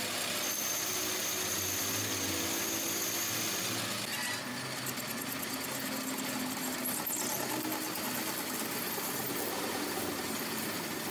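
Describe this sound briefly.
Industrial machinery running steadily, a dense mechanical din with no distinct blows.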